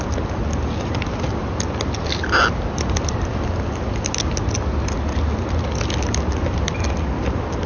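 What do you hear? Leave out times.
Sulphur-crested cockatoos feeding on seed from plastic tubs: scattered small clicks and crackles of beaks cracking seed and tapping the plastic.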